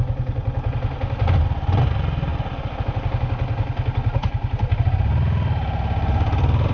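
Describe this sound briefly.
Yamaha Y16ZR's 155 cc single-cylinder four-stroke engine running under way as the motorcycle is ridden.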